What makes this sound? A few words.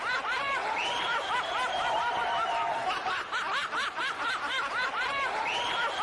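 laughter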